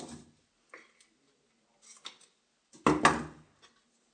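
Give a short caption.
Handling noises from a roll of double-sided tape being unwound and worked against a cardboard tube on a tabletop. There are about five short rustles and knocks.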